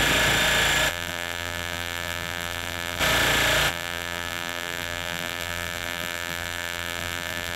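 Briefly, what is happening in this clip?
Radio-controlled helicopter's motor and rotor running steadily in flight, heard close up from a camera carried on the helicopter. A steady whine of several fixed tones sits over the rotor noise.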